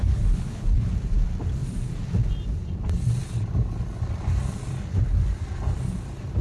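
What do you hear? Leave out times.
Steady rumble of a car driving on a wet road, heard from inside the cabin.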